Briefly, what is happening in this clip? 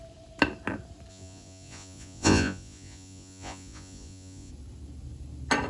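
A ladle knocking and clinking against a pot of boiling peels.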